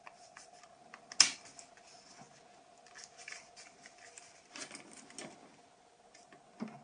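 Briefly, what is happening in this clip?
Small clicks and handling noises from working on a mobile phone and its parts.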